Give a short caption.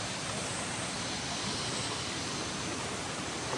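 Steady rush of a jungle river's rapids and a small waterfall over rocks.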